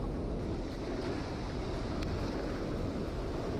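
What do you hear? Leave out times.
Loud, steady rush of water pouring out of a concrete dam outlet into a reservoir.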